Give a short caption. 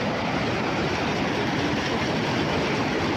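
Fast-flowing muddy flash-flood water rushing steadily.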